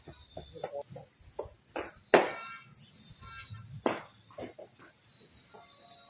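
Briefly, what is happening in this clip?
A steady, high-pitched drone of insects chirring, with a few sharp knocks.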